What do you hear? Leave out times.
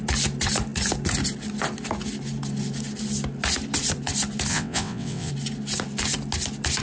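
A fresh Rider-Waite tarot deck being shuffled by hand: a quick, uneven run of card clicks and slaps, over a steady low hum.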